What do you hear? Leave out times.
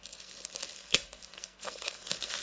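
Plastic bubble wrap crinkling and rustling as it is handled and cut with a precision hobby knife, with a few sharp clicks scattered through.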